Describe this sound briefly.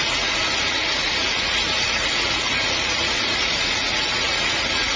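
Band sawmill blade cutting along a dense-grained teak log: a steady, unbroken hiss of the blade in the wood over a low hum from the saw's drive.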